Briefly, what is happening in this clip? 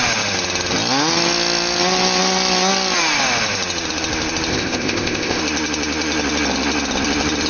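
Large two-stroke gas chainsaw idling and being blipped several times, its engine rising and falling.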